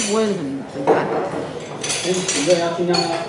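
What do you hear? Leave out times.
A metal spoon and chopsticks clinking against a porcelain soup bowl as someone eats, with voices talking alongside.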